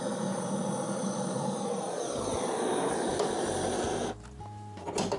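Butane blowtorch burning with a steady hiss as it lights a wood-stove fire. It cuts off about four and a half seconds in, with a sharp click just before and a knock near the end.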